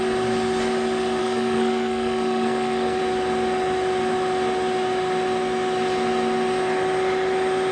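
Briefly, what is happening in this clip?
A motor running steadily, with a constant hum and a higher overtone above it.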